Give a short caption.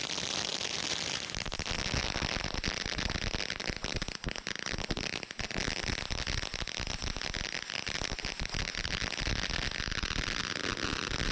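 Brothers Fireworks Krakatoa ground fountain burning: a steady, loud hiss of spraying sparks thick with fine crackling.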